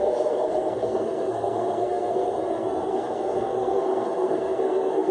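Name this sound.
washing machine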